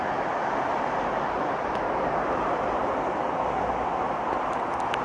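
Steady distant rumble of rail and road traffic at an even level, with a faint click about four and a half seconds in.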